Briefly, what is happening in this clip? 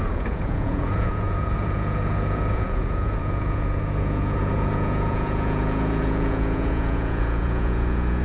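BMW R1150 GS's flat-twin boxer engine running at a steady cruise under wind and road noise.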